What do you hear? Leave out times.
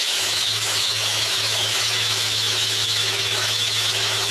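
Handheld orbital sander with coarse sandpaper running steadily against the edge of a dense ipe hardwood hoop, rounding it toward final shape: a constant hiss over a steady low motor hum.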